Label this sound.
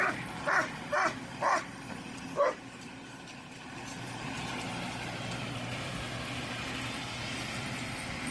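dog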